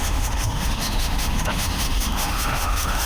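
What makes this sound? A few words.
brush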